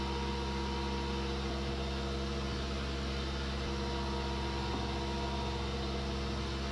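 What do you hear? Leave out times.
Steady electrical hum made of several constant low tones, unchanging throughout.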